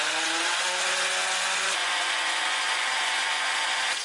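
Cordless drill running at speed, its motor whine climbing in pitch over the first second, then holding steady before it cuts off shortly before the end.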